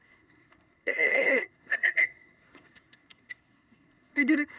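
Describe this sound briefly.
Three short warbling whistles, the first rising in pitch.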